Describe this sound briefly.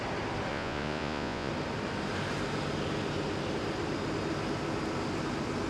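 Farm tractors driving slowly past one after another, their diesel engines running steadily, with tyre noise from the wet road.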